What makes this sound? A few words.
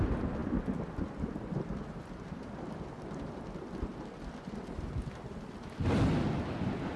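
thunderstorm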